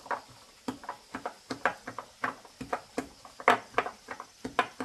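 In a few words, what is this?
knocking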